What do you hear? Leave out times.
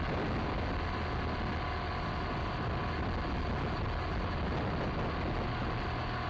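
BMW F800ST motorcycle's parallel-twin engine running steadily while riding at road speed, heard from a camera mounted on the bike, mixed with heavy wind and road noise. Very loud and even, with no gear changes or sharp revs standing out.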